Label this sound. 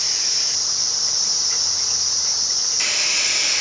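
tyre deflation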